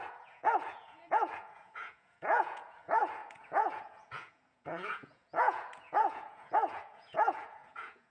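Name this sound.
dog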